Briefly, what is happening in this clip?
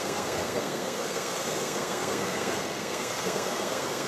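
Steady rush and splash of water falling through and around a mill water wheel.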